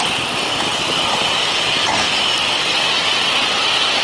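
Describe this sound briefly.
Distant steady hiss of a Cessna Citation Mustang's twin Pratt & Whitney PW615F turbofans on the takeoff roll.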